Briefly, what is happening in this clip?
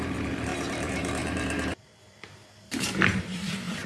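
Small electric fan motor of a disassembled fan heater running with a steady hum.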